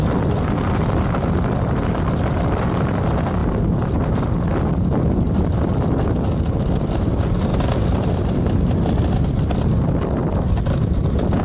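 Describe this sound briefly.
Steady, loud wind rumble on the microphone with a vehicle running underneath, as when filming while riding in the open.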